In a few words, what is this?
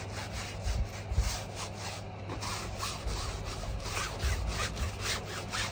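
paintbrush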